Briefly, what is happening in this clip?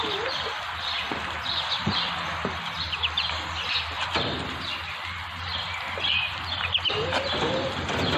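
Muscovy ducklings peeping while they feed, short high chirps scattered irregularly throughout.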